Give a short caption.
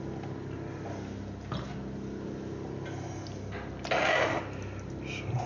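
Metal spoon clinking and scraping against a stoneware baking dish while stirring flour into a thick gulasch to thicken it, with about half a dozen separate clinks. A low steady hum runs underneath.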